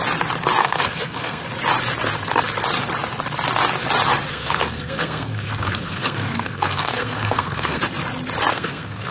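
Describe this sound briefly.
Wet lumps of sandy cement being squeezed and crumbled by hand in a basin of water. Gritty grains and chunks pour and splash back into the water in uneven bursts.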